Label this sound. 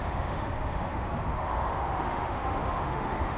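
road traffic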